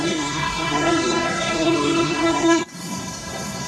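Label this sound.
vehicle horn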